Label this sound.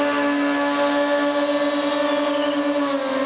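motorcycle engine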